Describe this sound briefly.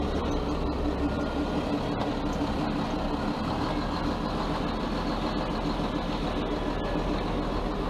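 Yuchai diesel engine of a Chinese front loader running under load.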